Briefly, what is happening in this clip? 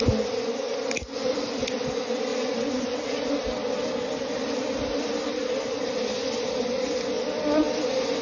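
A wild honeybee colony on open combs buzzing as a steady, even hum while smoke from a smouldering ember drifts over the nest. A few short clicks or knocks sound now and then over the hum.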